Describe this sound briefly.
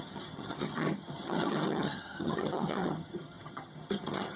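Irregular handling noises of objects being moved on a desk: rustling and light knocks.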